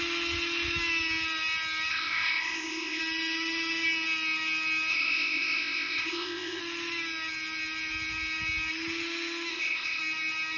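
Handheld rotary tool spinning a small polishing wheel against the steel blade of a straight razor, buffing off rust marks. Steady high motor whine, its pitch dipping briefly a couple of times as the wheel is pressed into the blade.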